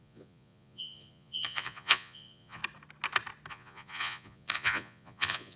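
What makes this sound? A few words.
puzzle pieces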